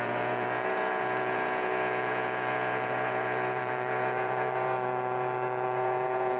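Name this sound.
outboard motor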